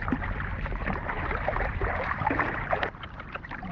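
Water sloshing and gurgling with many small splashes and clicks, over a steady low rumble.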